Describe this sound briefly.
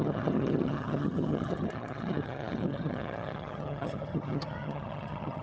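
Spitfire's V12 piston engine droning steadily as the fighter flies past, with wind buffeting the microphone in short low thumps throughout.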